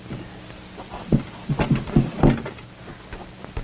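A cluster of short knocks and thumps from puppets being handled against the prop bathtub and stage, the loudest about two and a half seconds in, over a low steady hum.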